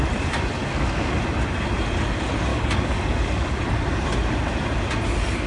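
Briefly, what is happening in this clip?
Intermodal freight cars carrying highway trailers rolling steadily past: a continuous rumble of steel wheels on rail, with scattered clicks over the rail joints.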